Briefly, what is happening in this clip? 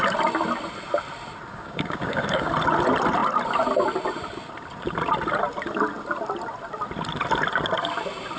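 Scuba regulator underwater.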